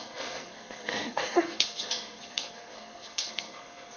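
An old dog humping a person's leg: a run of irregular, short scuffing and breathy sounds, with a louder burst near the end.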